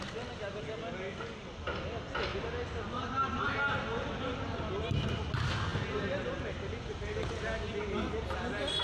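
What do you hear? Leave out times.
A football being kicked during play: several sharp thuds.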